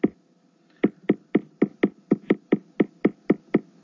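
Rapid clicking at a computer: two clicks, a short pause, then a steady run of about a dozen clicks at roughly four a second.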